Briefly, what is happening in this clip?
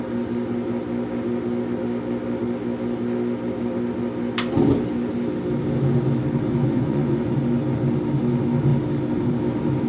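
Old Janitrol gas furnace's draft inducer motor humming steadily.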